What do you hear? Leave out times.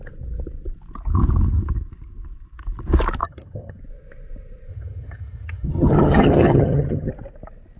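Scuba diver breathing underwater.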